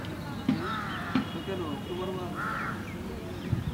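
A bird calling: three short calls about a second and a half apart, over low voices talking.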